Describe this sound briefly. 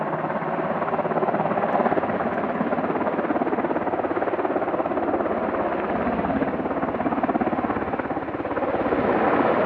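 UH-60 Black Hawk helicopter hovering low over water with its firefighting bucket slung below, rotor and turbine noise loud and steady.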